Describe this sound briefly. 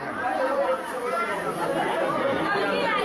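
Crowd chatter: many voices talking over one another at once in a packed room, a continuous babble with no single speaker standing out.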